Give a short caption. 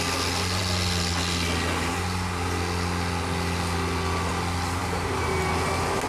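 Mudd-Ox amphibious tracked vehicle's engine running steadily at low speed as it crawls on Ripsaw tracks.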